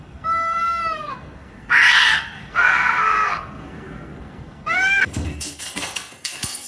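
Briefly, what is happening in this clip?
Two cats yowling at each other in a standoff: several long, wailing yowls that rise and fall in pitch.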